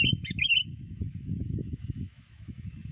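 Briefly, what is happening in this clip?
Sooty-headed bulbul calling in short, bright chirping phrases.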